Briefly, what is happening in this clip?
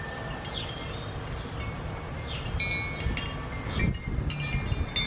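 Outdoor ambience: a steady low rumble of wind on the microphone.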